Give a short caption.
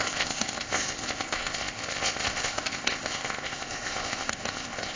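Stick welding arc at about 50 amps.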